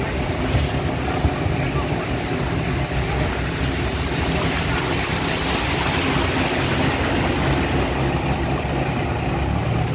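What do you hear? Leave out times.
Steady wind noise on the microphone.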